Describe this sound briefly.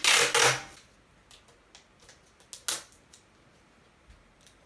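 Empty aluminium energy-drink can being crushed in the hand.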